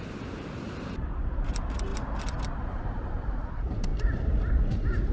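Waves breaking on a sandy beach as a steady hiss, then outdoor city ambience with a low rumble and scattered clicks. Near the end come four short repeated calls, typical of a bird.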